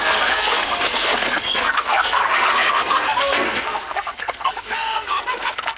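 A flock of chickens squawking and clucking in alarm, several birds at once, with wings flapping as a bird flies up.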